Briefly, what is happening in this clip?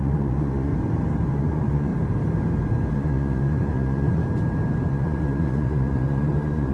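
Steady cabin noise inside a Boeing 737 MAX 8 airliner on descent: an even, low roar of airflow and the CFM LEAP-1B turbofan engines, with a few faint engine tones that drift slightly in pitch.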